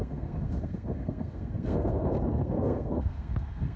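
Wind buffeting the microphone, a steady low rumble, broken near the end by one sharp thud of a football being kicked.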